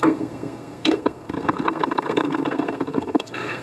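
Small clicks and taps as a plastic router housing and small hand tools are handled on a wooden table. The clicks are scattered at first and come thicker and faster in the second half.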